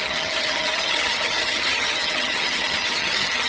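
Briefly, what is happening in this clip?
Vertical band sawmill running steadily, its blade sawing through a teak log, a continuous loud machine hiss and hum with faint steady whining tones.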